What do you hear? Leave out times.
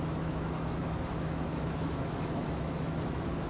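Tractor engine running steadily at a constant speed, a continuous even hum with no changes.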